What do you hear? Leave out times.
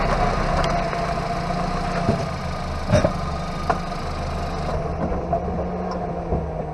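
Hyundai Avante MD front wheel hub turning on the road, heard from inside the wheel well: tyre and road noise under a drone whose pitch wavers, presented as worn hub bearing noise.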